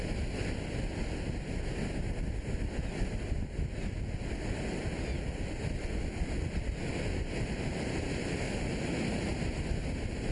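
Storm wind buffeting the microphone, mixed with heavy surf breaking against the shore in a rough sea.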